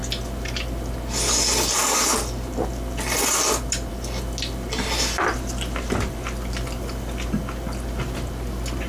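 Jjamppong noodles being slurped with chopsticks in two loud, hissing slurps, about one and three seconds in, with soft chewing between. A single sharp knock comes about five seconds in.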